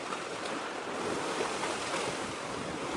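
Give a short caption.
Sea waves washing in, with wind rushing over the microphone.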